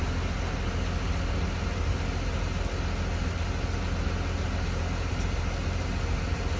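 Parking lot tram's tractor unit idling, a steady low running sound with no change in pitch.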